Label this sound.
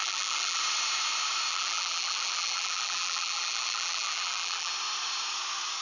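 hair dryer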